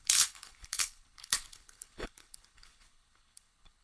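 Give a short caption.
Clear plastic sleeve and paper card packaging crinkling and rustling as it is handled.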